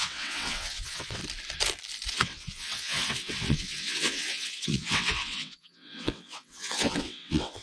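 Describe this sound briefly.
Taped cardboard packaging and plastic wrap being torn and pulled apart by hand.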